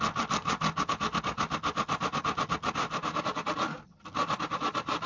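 A metalworking tool rasping on metal in rapid, even strokes, about nine a second, with a brief pause about three and a half seconds in.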